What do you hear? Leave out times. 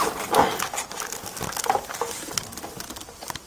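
Plastic wrapping crinkling, with irregular clicks and knocks of plastic parts being handled as a stick vacuum's aluminium tube is fitted to its floor-brush head.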